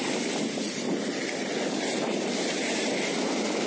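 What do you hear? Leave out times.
Rough sea surf breaking and washing up a fine-pebble beach: a steady rushing wash of waves, with wind on the microphone.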